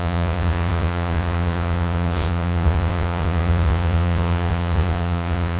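Cars idling and creeping forward in a slow queue: a steady low engine rumble that swells slightly as one car pulls past about three and a half seconds in. A single sharp click about two seconds in.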